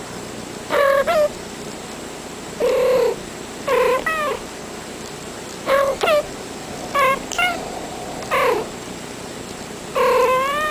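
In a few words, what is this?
cat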